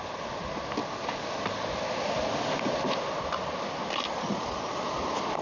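A car's rear tailgate being unlatched and lifted open: a few light clicks and knocks, two close together near the end, over a steady rushing background noise.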